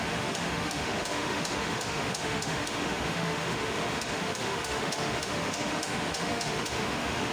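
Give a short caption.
Steady loud drone of running machinery with several steady tones.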